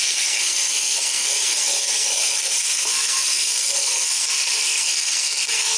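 Water added to hot oil and fried onions in a cooking pot, boiling and sizzling hard with a steady hiss.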